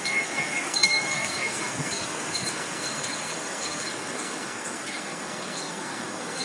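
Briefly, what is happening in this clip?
Wind chime ringing on and off in the wind, a few high notes struck and left to ring, over a steady hiss of wind.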